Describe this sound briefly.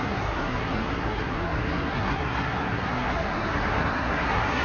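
Steady road traffic noise, a dense rush of tyres and engines.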